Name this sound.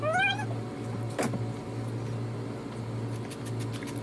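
toddler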